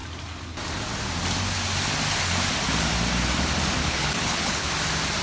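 Canal boat engine running with a steady low drone, over the rush of churning water and wind, which grows louder about a second in.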